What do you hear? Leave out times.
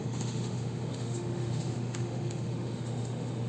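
Small paper leaf cutouts being handled by fingers: faint scattered light taps and rustles as they are picked up and set down, over a steady low hum.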